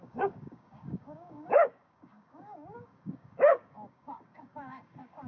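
A large dog barking three times, single sharp barks spread over about three seconds, the second and third the loudest, directed at a person hidden in a box.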